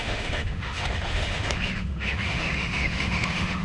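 Ducks calling, a rough run of repeated calls in two stretches with a short break about two seconds in, over a low steady hum.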